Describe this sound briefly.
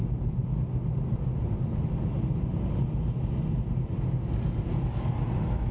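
A car driving on a city street: steady low rumble of engine and tyre road noise.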